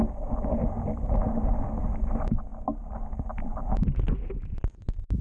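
Muffled water sloshing and bubbling around a camera held just under the water's surface, with scattered small knocks. Near the end it cuts abruptly to a brighter, open-air sound.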